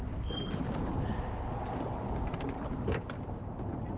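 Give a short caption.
Wind rumbling on the microphone, with scattered knocks and clicks of handling in a boat.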